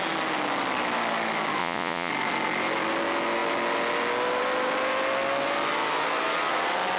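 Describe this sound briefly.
Honda VFR400 race bike's V4 engine at high revs, heard from onboard with a constant rush of wind.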